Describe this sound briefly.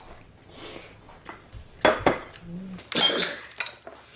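Cutlery and dishes clinking at a meal table: irregular sharp clinks and knocks of spoons against plates and bowls.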